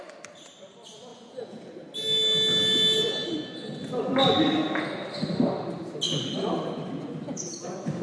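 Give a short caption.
Basketball game sounds in an echoing gym: the ball bouncing on the court and players calling out.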